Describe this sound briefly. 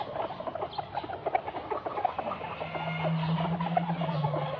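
Gamecocks crowing from several spots around the yard, with clucking between.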